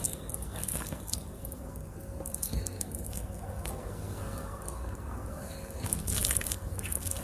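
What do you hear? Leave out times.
Close-miked ASMR eating sounds: chewing and wet squelching of fingers mixing soft rice with mashed vegetable bharta.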